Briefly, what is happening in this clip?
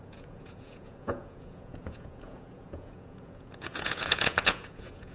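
A deck of tarot cards being shuffled by hand.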